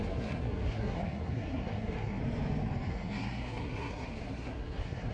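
Steady, loud rumbling roar of a passing vehicle, with no clear rhythm, easing off slightly near the end.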